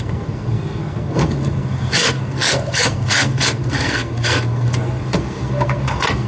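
Cordless drill/driver driving a screw through a plastic hose-carrier bracket into a steel trailer frame, run in a string of short trigger bursts, most of them packed together in the middle. A steady low hum sits underneath.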